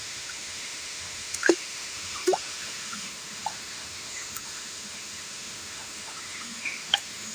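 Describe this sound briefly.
Shallow stream water disturbed by wading and hands: scattered short drips, plinks and small splashes.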